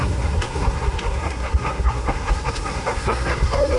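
American Bully puppy panting rapidly, about four breaths a second, with a short wavering whine near the end.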